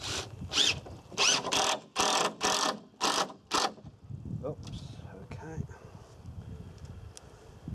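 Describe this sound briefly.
Cordless drill-driver running in short bursts, driving small screws into thin plywood bottom boards.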